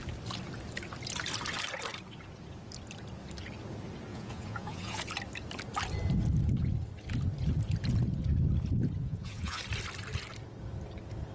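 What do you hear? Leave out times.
Muddy water sloshing and splashing in a plastic gold pan as it is swirled and dipped in a water-filled tub, washing the light material off a crushed-rock sample to leave any gold in the bottom. The splashing comes in bursts.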